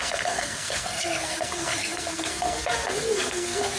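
Beaten eggs sizzling in hot oil in a nonstick frying pan while a wire whisk stirs and scrapes through them, with frequent clicks of the whisk against the pan.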